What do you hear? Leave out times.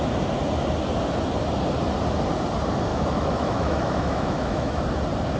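Ocean surf breaking and washing up the shore.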